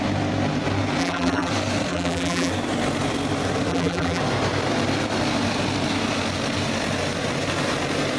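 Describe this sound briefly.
A pack of racing go-karts with four-stroke single-cylinder clone engines running at speed together, a steady, unbroken engine drone with no single kart standing out.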